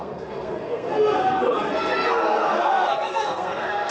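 Overlapping shouts of football players and a sparse crowd of spectators during an attack on goal. The voices grow louder about a second in.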